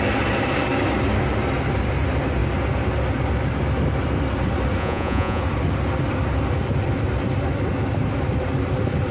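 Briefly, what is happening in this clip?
Steady engine and road noise heard from inside a moving bus on a highway.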